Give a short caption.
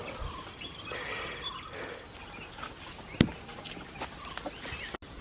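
Short chattering, gobble-like bird calls in forest over the rustle of people walking through leafy undergrowth.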